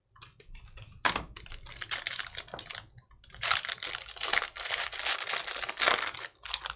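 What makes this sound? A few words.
card pack wrapper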